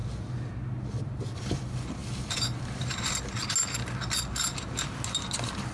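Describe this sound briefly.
Thin metal electric-skateboard motor-mount plates clinking and scraping against each other as they are handled and lifted out, among the rustle of foam packing wrap. Sharp, ringing clinks come in quick clusters.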